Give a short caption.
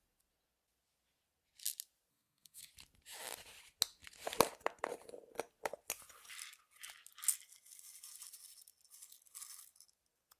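Clear slime being worked by hand: scattered sticky crackles and pops, a couple of louder snaps early on.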